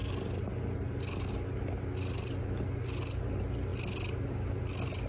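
Domestic cat purring steadily, close to the microphone, with a soft hiss repeating about once a second.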